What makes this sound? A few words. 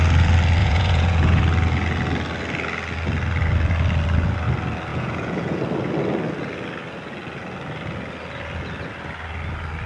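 propeller airplane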